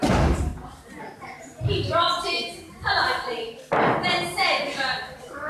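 A heavy thump on the hollow stage platform just after the start, followed by a second, sharper knock about four seconds in, with voices in between.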